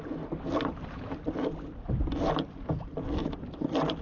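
Water rushing and slapping against the hull of a small sailing dinghy under way through chop, surging louder in about five irregular bursts.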